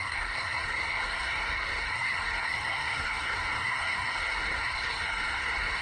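Radio-controlled model excavator working, a steady mechanical whine over a low hum.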